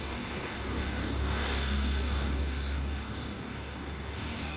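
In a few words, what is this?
traffic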